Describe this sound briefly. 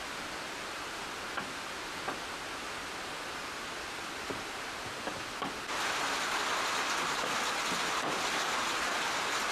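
A hammer driving nails into wooden planks.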